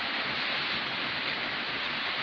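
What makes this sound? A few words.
background noise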